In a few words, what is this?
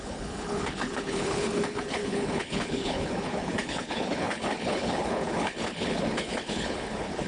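train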